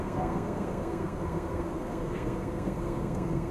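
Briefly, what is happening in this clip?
Steady road and engine noise inside a moving car's cabin at highway speed, with faint low voices in the background.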